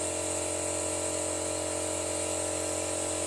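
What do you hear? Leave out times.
Steady hiss of compressed air driving a venturi vacuum canister that sucks dirty flushing fluid out of a car engine.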